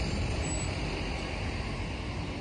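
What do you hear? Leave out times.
Greater Anglia electric multiple unit moving slowly past the platform: a steady low rumble of wheels on the rails.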